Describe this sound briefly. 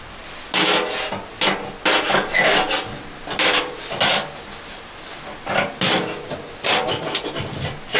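Irregular knocking and clattering of hard objects being handled, many sharp knocks with short ringing after some of them.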